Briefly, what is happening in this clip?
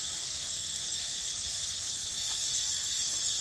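Steady, high-pitched chorus of insects with no break.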